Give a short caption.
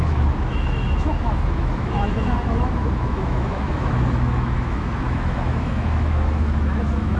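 Busy city street ambience: steady road traffic with cars passing close by, under the voices of passers-by.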